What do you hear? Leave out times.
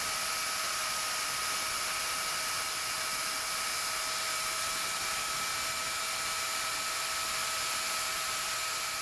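Electric wood router running at high speed as it is fed along a wooden board, a steady high whine with a hiss.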